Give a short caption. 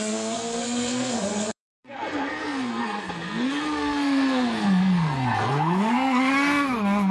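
Rally car engines revving hard through corners, pitch climbing and dropping over and over with gear changes and throttle lifts, across several short clips cut together. Tyres squeal as the cars are driven sideways through the bends.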